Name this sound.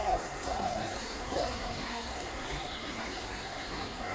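bird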